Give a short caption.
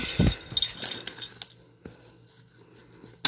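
Handling noise of first-aid kit supplies and their packaging being moved about.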